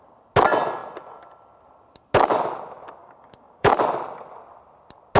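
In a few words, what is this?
pistol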